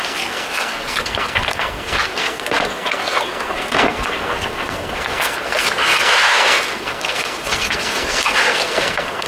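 A knife cutting and scraping through a shark's fins and skin, with irregular knocks and clicks and a louder stretch of scraping about six seconds in.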